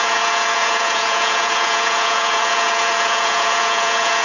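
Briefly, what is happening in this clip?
Metal lathe running as a cutting tool turns a brass ramrod pipe.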